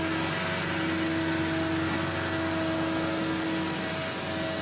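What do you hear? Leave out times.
Jet engines of Air Force One, a VC-25A Boeing 747, running at low taxi power as the aircraft rolls slowly past: a steady whine over a rushing hum.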